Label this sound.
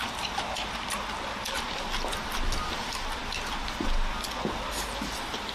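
cat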